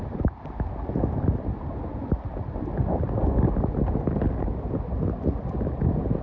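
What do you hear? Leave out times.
Stream water rushing and bubbling as heard through a phone's microphone held under the water: a muffled, steady low rumble with frequent crackling clicks and a couple of sharper knocks.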